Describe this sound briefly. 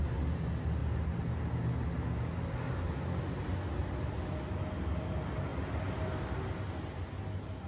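JR Shikoku 2700 series diesel multiple unit pulling away from a station.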